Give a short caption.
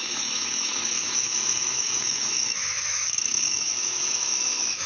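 Angle grinder grinding during heavy-equipment repair, running steadily with a high-pitched hiss.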